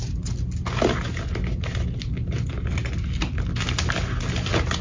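Plastic mailer packaging handled in the hands: faint, intermittent crinkling and rustling with a few small clicks.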